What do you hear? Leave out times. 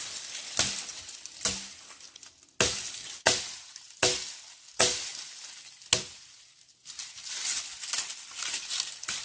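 Irregular sharp knocks and cracks, some ringing briefly, with longer stretches of rustling between them.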